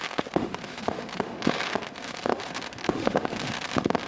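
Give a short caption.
Wezz MC127 multi-shot firework battery firing shot after shot.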